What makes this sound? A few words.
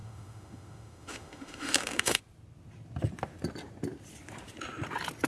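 handling noise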